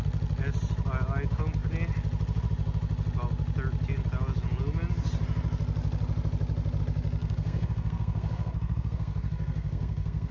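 Ski-Doo Tundra LT's 600 ACE three-cylinder four-stroke engine idling steadily, an even, rapidly pulsing low hum.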